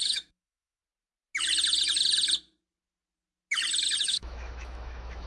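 Woodpecker calling in three short bursts of rapid, high-pitched chattering notes, each under a second and separated by silences. About four seconds in, the bird calls stop and a steady rushing background takes over, with the start of a low, rising animal call near the end.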